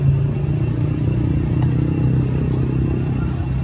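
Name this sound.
vehicle engine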